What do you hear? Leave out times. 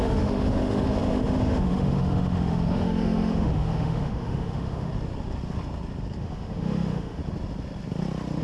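Dirt bike engine under way, heard from the rider's helmet.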